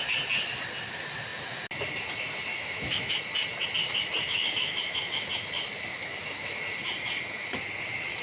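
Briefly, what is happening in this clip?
Tropical forest night chorus: a steady high-pitched insect drone.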